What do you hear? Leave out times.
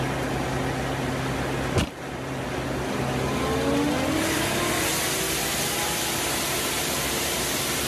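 Compact street sweeper running, its engine humming while the rotating side brush scrubs along the kerb with a steady hiss.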